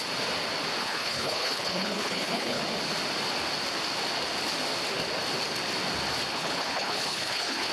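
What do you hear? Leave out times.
Continuous splashing and churning water of an indoor swimming pool as a swimmer does front crawl along the lane, heard as a steady rushing hiss. A thin steady high-pitched tone sits over it.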